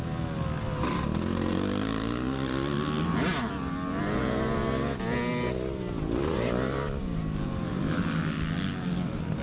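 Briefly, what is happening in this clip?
Motocross dirt bike engines revving, their pitch climbing and dropping again and again as the throttle is opened and shut.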